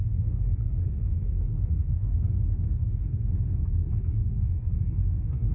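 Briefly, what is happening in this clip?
A car driving on a gravel dirt road, heard from inside the cabin.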